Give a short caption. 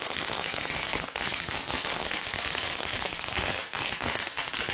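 Firecrackers crackling in a dense, continuous volley of rapid pops.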